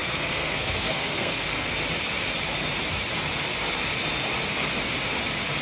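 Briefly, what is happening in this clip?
Primultini band sawmill running steadily with no cut in progress: a continuous, even rushing noise of the band blade, wheels and drive, with no changes or impacts.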